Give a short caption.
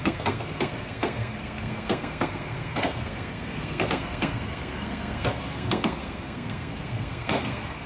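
Fireworks display.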